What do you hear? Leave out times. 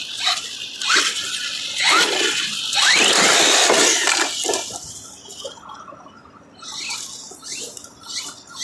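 Electric RC monster truck (CEN Colossus XT) being driven hard on 6S: the motor whines up and down as it accelerates, with the tyres churning dirt.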